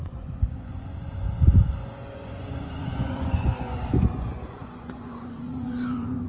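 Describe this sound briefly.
Seagull Models Sport Cruiser radio-controlled airplane flying by, its propeller drone sinking slightly in pitch as it passes.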